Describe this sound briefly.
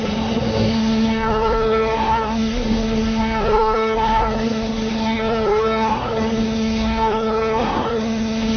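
CNC milling spindle cutting aluminium with an end mill.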